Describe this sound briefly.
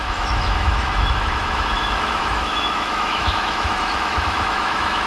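RC Mercedes-Benz Actros tipper truck running, its sound module giving a steady diesel-engine note as the truck reverses slowly.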